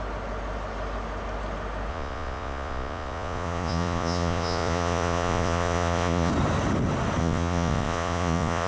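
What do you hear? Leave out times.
Class 43 HST power car passing close by, its diesel engine running loud over the rumble of wheels on rail.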